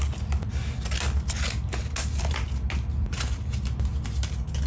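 Scissors snipping the plastic tags off plastic clothes hangers, and the hangers clacking against each other as they are handled: a string of irregular sharp clicks over a low steady hum.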